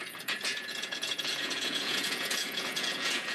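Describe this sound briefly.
Steel engine hoist rolled across concrete on its casters.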